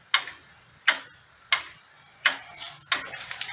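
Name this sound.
wall clock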